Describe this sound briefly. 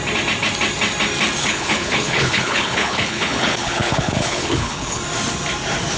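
Electric dental chair reclining.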